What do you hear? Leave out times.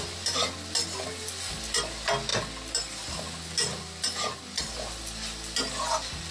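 Metal spatula stirring and scraping chopped okra around a metal kadhai.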